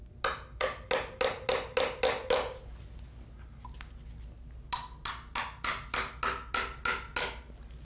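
Small hammer striking a metal probe tapped into a timber piling, sending a stress wave across the wood to a stress wave timer to check for decay. Two runs of sharp, evenly spaced taps, about three a second, each ringing briefly: eight taps, then nine more starting about five seconds in, the second run ringing higher.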